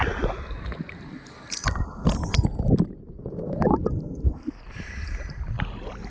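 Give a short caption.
Sea water sloshing and gurgling around an action camera held at the waterline and dipped under, heard as a muffled low rumble broken by many irregular splashes.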